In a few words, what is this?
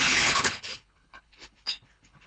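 impact wrench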